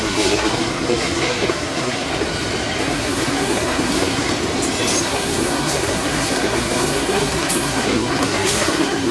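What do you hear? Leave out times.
Double-stack container train's well cars rolling past steadily, steel wheels rumbling on the rails, with scattered sharp clicks over the track.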